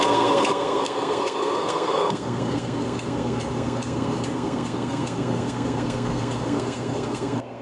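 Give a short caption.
Tabletop stone wet grinder running, its drum and stone rollers churning a chocolate mixture of melted cocoa butter, cocoa powder, milk powder and sugar to grind the sugar fine and make the chocolate smooth.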